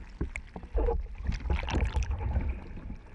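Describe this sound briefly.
Sea water splashing and sloshing around an action camera held at the surface as a rider paddles a board through the surf, with a heavy low rumble of water and wind buffeting the camera housing. The sound turns muffled when the camera dips under the water.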